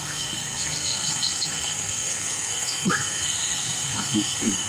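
Insects droning, a steady high-pitched sound with a fainter steady tone below it, and a few faint brief sounds about three seconds in and again a little later.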